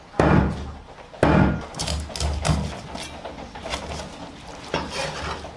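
Cleaver slicing fish fillet on a wooden chopping board: two heavy knocks of the blade on the board about a second apart, then a run of lighter, quicker knocks and a few more spaced ones.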